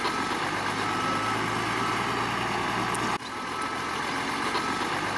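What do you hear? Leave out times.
Heavy diesel engine of earthmoving machinery running steadily.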